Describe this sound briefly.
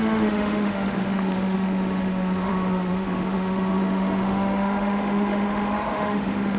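Suzuki GSX-R sport bike's inline-four engine running at speed, its note holding mostly steady with small rises and falls.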